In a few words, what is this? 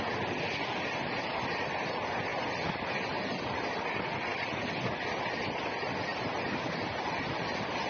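passenger train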